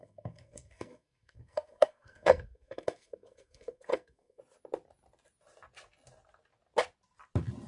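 Hard 3D-printed plastic parts of a puzzle box being handled: scattered clicks, taps and light scrapes as the lid is seated and the box is turned over. A few sharper knocks stand out, one about two and a half seconds in and one near the end.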